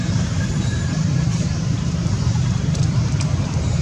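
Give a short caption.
Steady low rumbling background noise with a few faint clicks over it.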